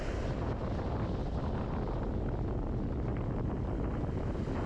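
Wind blowing hard on the microphone as a steady, loud rumble, over the rush of surf washing up the beach.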